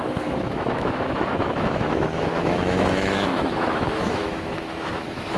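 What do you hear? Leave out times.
Wind buffeting the microphone on a moving mountain bike.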